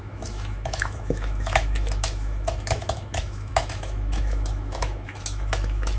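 Thick chocolate cake batter being poured into a lined metal cake pan: irregular soft clicks and plops scattered through the pour, over a low steady hum.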